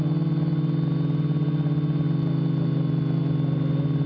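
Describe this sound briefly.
Multicopter's electric motors and propellers droning loudly and steadily, recorded on board the craft, with the pitch wavering slightly as it flies.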